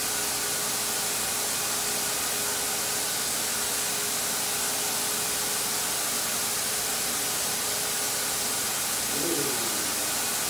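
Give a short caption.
Harbor Freight HVLP turbine paint sprayer running steadily: a constant rush of air from the spray gun and hose, with a faint steady whine from the turbine underneath.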